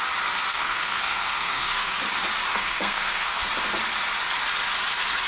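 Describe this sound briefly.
Chicken frying in hot oil in a ridged pan.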